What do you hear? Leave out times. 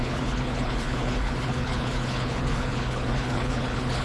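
Ford 7710 tractor engine running steadily under way, heard from inside the cab.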